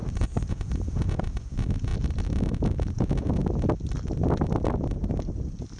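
Wind buffeting the camera microphone: a loud, rough, gusting rumble with crackling.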